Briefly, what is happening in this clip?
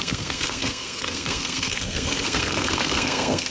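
Mountain bike rolling fast over dry fallen leaves on a dirt trail: steady crunching and crackling of the tyres through the leaf litter, with frequent clicks and knocks as the bike rattles over bumps.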